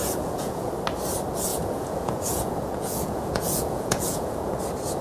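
Chalk drawing lines on a chalkboard: a series of about nine short, faint scratching strokes, with a few light clicks of the chalk against the board.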